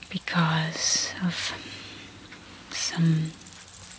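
A woman speaking in a soft whisper close to the microphones: a phrase about half a second in and a shorter one near three seconds in.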